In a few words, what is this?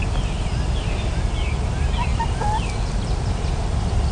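chicken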